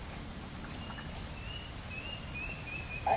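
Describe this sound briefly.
A hooked baung catfish splashing at the surface near the bank.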